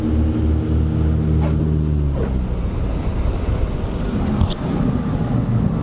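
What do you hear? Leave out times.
Small propeller plane heard from inside the cockpit.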